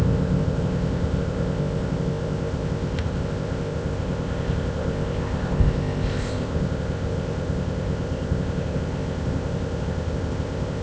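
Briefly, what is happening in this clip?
Steady low rumble of motor traffic, with a faint steady hum.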